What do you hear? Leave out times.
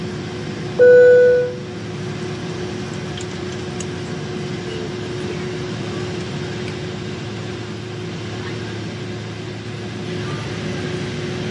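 Steady cabin drone of a Boeing 767-300ER's jet engines at idle, heard from inside the cabin while the airliner waits to take off.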